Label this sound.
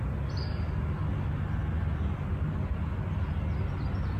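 bird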